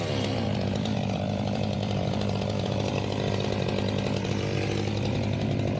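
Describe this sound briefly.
Stihl MS 500i fuel-injected two-stroke chainsaw running at high throttle while cutting through tree stumps, its engine pitch dipping and recovering in a series of swells as the chain loads up in the wood, with a steady buzz between.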